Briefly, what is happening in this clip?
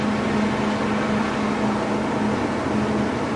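Steady low drone of a passing LNG-powered container ship's machinery, with a constant hum tone running through it.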